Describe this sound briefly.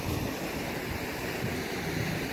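Wind buffeting the microphone: an uneven low rumble under a steady hiss.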